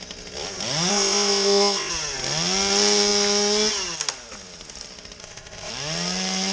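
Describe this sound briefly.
Two-stroke chainsaw pruning limbs in a tree, revving up in bursts.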